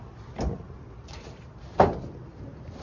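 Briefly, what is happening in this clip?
Sheet of used corrugated tin roofing being handled and shifted into place on a roof, the metal banging in a string of irregular loud knocks.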